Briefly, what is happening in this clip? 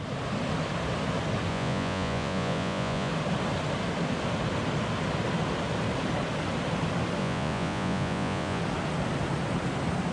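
Rocky mountain stream rushing over boulders.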